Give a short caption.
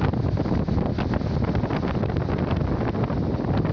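Wind buffeting the microphone in a steady low rumble, over the wash of Baltic Sea surf breaking and running up a sandy beach.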